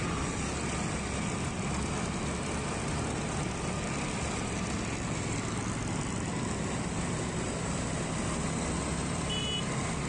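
Motorcycle engines running with wind rushing over the microphone as a group of motorcycles rides along the road: a steady, loud noise. A brief high beep sounds about nine and a half seconds in.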